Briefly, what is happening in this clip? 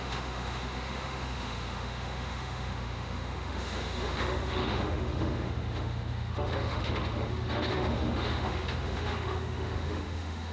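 Diesel dump truck engines running steadily while the trucks tip soil, with a low, even hum.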